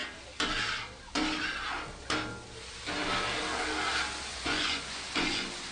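Water squirted onto a hot Blackstone steel griddle top sizzling and steaming, while a scraper is pushed across the plate in repeated strokes. The water is deglazing burnt-on sugary stir-fry sauce off the griddle.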